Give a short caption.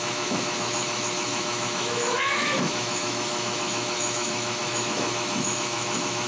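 Ragdoll kittens meowing.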